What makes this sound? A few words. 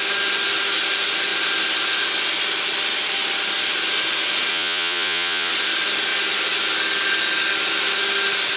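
angle grinder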